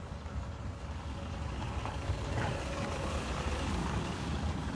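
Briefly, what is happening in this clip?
Pickup truck driving past on a dirt road.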